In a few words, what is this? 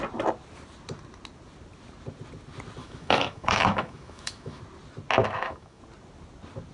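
lead jig heads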